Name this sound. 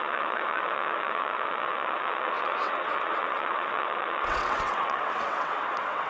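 noise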